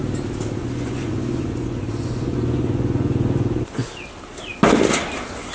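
A motor runs with a steady low drone and a fine regular pulsing, then cuts off about three and a half seconds in. About a second later there is a loud, short rustling crackle.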